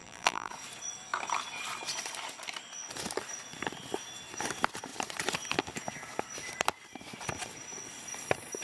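Paper instruction leaflet being unfolded and handled, crackling and rustling in irregular snaps and crinkles. A thin steady high tone runs underneath.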